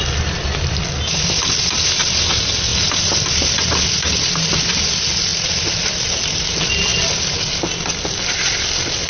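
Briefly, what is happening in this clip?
Onions sizzling in hot oil in a wok, with a wooden spatula scraping and tapping the pan now and then.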